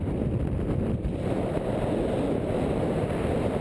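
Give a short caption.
Wind buffeting the microphone of a camera carried on a tandem paraglider in flight.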